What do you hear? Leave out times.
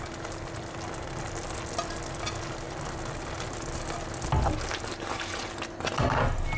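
Curry sauce with chicken meatballs in it simmering and sizzling in a pan, a steady gentle hiss.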